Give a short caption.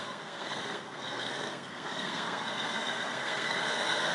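Diesel dump truck with a CAT 3406B engine manoeuvring.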